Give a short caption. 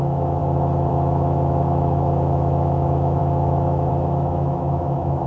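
Searey amphibian's engine and pusher propeller droning steadily, heard from inside the cockpit on a low approach to a glassy-water landing.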